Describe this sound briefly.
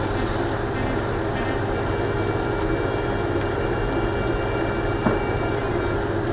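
A steady low hum.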